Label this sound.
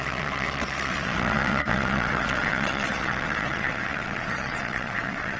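chain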